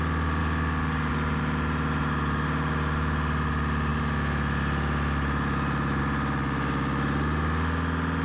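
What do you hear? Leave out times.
Diesel tractor engines running.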